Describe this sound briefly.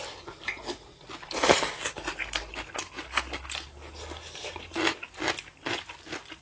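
Close-up chewing and slurping of Jjapaghetti instant black-bean noodles eaten with chopsticks. Mostly soft, wet mouth sounds and small clicks.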